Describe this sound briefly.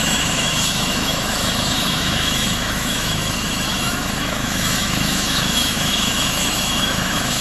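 Eurocopter EC135 air ambulance helicopter running on the ground with its rotors turning: a steady, loud rush of rotor and engine noise with a high turbine whine.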